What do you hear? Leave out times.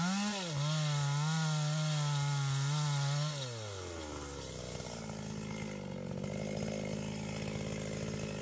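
GZ4350 two-stroke chainsaw cutting into a tree trunk, its engine running under load in the cut.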